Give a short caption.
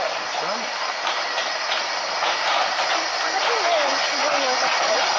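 Narrow-gauge steam locomotive Sir Handel approaching slowly with its train: a steady steam hiss and a run of sharp clicks, getting louder as it nears.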